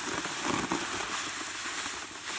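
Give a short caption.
Dry deer feed pouring out of paper sacks into a trough feeder: a rushing hiss of grain and meal running out of the bag, coming in several surges with short lulls between them.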